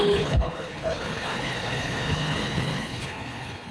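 A steady horn-like toot that cuts off about half a second in, then a single sharp low thump, over a steady background murmur.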